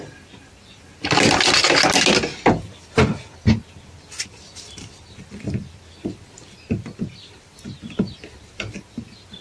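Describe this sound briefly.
Metal lathe parts handled on a workbench.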